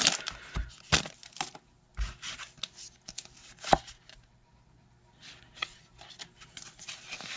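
The plastic wrapper of a Pokémon trading-card booster pack is torn open and crinkled, loudest in the first moment. Scattered crackles and clicks follow as the wrapper and cards are handled, with a sharp click about four seconds in and more crinkling near the end.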